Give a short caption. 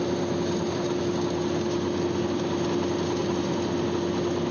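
Rice combine harvester running steadily while its unloading auger discharges paddy grain.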